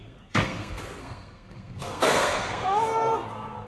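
Two loud smacks of a squash ball struck hard and hitting the court walls, each ringing on in the hall's echo.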